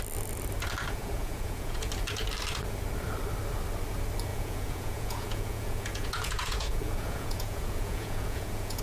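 Typing on a computer keyboard in a few short bursts of key presses, with single key taps scattered between them.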